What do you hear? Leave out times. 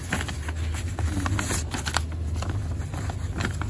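Ballpoint pen writing on a hand-held sheet of paper, with the paper rustling as it is held: scattered light scratches and clicks over a steady low hum.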